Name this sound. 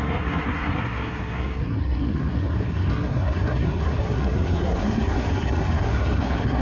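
road traffic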